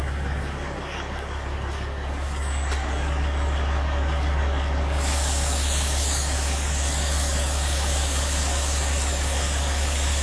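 Aerosol can of GreaseABull spray grease hissing steadily for about six seconds, starting about halfway in, as it coats a truck's fifth wheel. Under it, a semi truck's diesel engine idles with a steady low hum.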